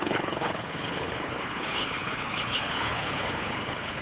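Motorcycle engine idling close by, amid the steady noise of a traffic jam of idling scooters and cars.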